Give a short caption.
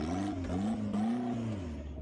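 Off-road 4x4's engine revving up and down over and over.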